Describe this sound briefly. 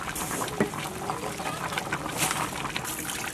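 Soaked basmati rice dropped by the ladleful from a perforated skimmer into a large pot of boiling mutton gravy, with bubbling, splashing and the clink of the ladle.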